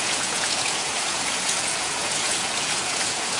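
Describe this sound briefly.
Steady rain falling, an even hiss with many scattered sharper ticks of single drops.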